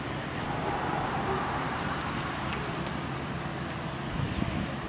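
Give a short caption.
Steady low engine hum under a spray of water from a fire hose being played on a burned car, with faint distant voices.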